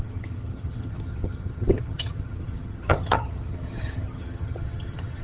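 A few soft clicks and mouth sounds over a low steady hum, as a shot of gin is swallowed and the small shot glass is set back down; the clicks come in two pairs, about two and three seconds in.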